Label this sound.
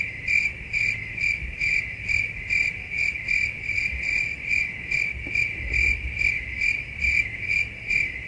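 cricket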